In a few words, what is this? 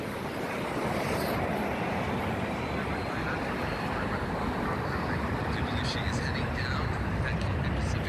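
jet airliner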